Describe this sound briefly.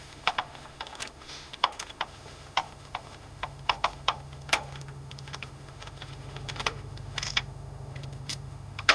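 Ratchet clicking and a spark plug socket and extension knocking against metal as spark plugs are loosened and drawn out of the plug tubes of a Honda B16A2 engine: irregular sharp clicks and taps throughout, over a steady low hum.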